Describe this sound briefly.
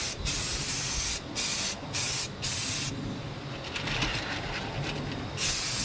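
Aerosol spray-paint can hissing in a string of short and longer bursts with brief gaps between them.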